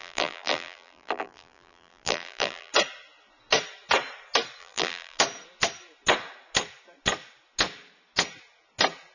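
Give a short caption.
Hammer blows on a wooden board, about thirty sharp strikes.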